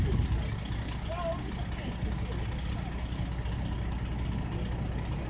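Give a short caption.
A large vehicle's engine idling with a steady low hum, most likely the ambulance parked beside the crowd.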